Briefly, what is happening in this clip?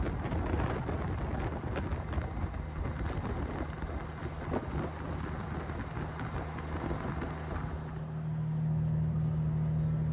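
Semi truck's Caterpillar 3406B diesel engine running on the road, heard from inside the cab with tyre and wind noise.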